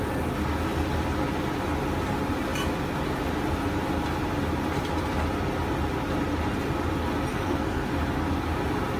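Gas wok burner running at high flame with a steady, even rush and low rumble under a wok of simmering sauce, with one faint click about two and a half seconds in.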